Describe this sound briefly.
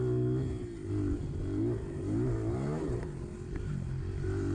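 Youth peewee-class dirt bike engine ridden hard, its pitch rising and falling again and again as the throttle opens and closes over the rough trail.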